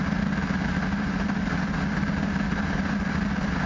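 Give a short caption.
Light aircraft's engine and propeller running at a steady, unchanging drone, heard from inside the cabin in level cruise on approach.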